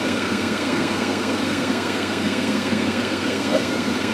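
Steady room noise, an even hum and hiss with no sudden sounds, of the kind an air conditioner or fan makes in a small room.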